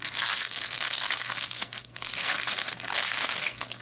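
Foil wrapper of a Topps Chrome baseball card pack being torn open and crumpled by hand: loud, continuous crinkling with two brief pauses.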